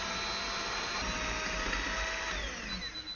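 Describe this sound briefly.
Electric hand mixer running steadily, its twin beaters creaming butter, oil and sugar in a glass bowl.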